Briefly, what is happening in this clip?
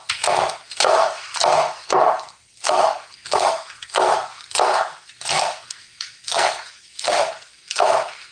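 Kale being stripped from its stems by hand: scattered tearing and handling sounds.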